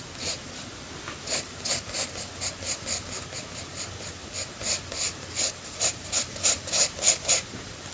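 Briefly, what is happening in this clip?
Soft 4B graphite pencil drawing on sketch-pad paper.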